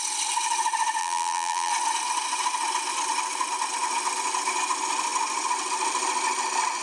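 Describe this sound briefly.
A hand-held turning chisel cutting a wooden spinning top as it turns on a wood lathe.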